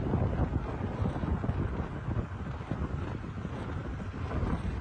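Wind rushing over the microphone of a camera carried by a cyclist riding at speed: a steady loud rush with uneven gusts.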